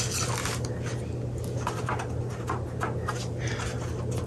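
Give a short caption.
Scattered light scrapes, taps and clicks as a speed square and hands are slid and pressed against the wooden frame of a glued cabinet door while it is checked for square, over a steady low hum.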